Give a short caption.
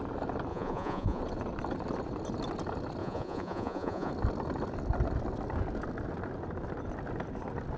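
Steady rush of flowing brook water, with a few dull thumps of footsteps on the trail.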